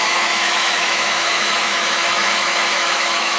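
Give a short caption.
An 800-watt heat gun running steadily, blowing hot air onto pizza cheese: an even rush of air over a constant motor hum.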